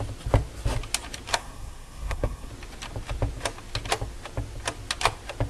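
Irregular light clicks and taps of hands working the tonearm-lift lever mechanism underneath an opened Dual CS 607 turntable, its plastic and metal parts knocking together.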